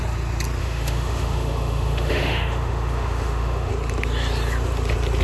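An engine running steadily, a low even drone that holds at one level throughout.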